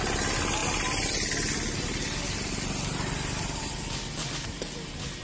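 Two-stroke petrol chainsaw engine running, loudest at the start and easing off gradually.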